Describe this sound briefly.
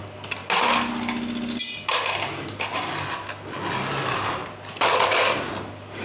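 Six-axis robot arm working through a cup-moving cycle: its joint motors whir in repeated moves, with clicks and clatter from the gripper and cups.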